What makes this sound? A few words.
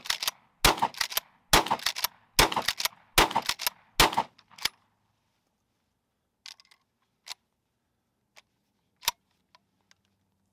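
shotgun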